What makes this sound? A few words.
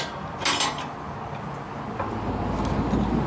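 hand tools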